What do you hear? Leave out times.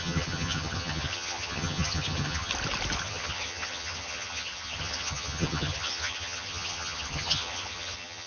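Shallow creek water flowing and trickling over rock, a steady rushing hiss that changes in loudness at a few cuts.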